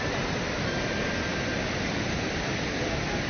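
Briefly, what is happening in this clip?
Heavy, steady rush of a large river in high flow pouring over wide rocky falls and rapids, a constant even noise of white water.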